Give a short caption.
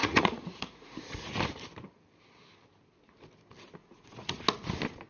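Paper packaging rustling and crinkling as it is handled, in irregular bursts.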